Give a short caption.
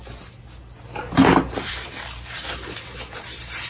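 A light click.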